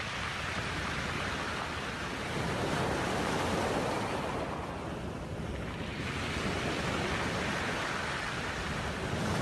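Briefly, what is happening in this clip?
Small waves breaking and washing up over a pebble beach.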